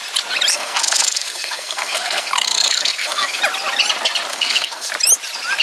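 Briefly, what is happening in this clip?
Small waves lapping and splashing against a wooden jetty's pilings.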